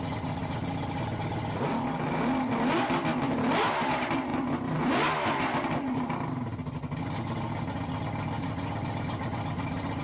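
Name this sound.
outboard motor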